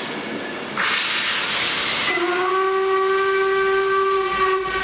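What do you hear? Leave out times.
Two steam locomotives, LMS Black Five 45231 and LNER A4 4498, whistle one after the other.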